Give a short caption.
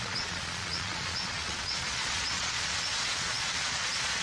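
Outdoor ambience.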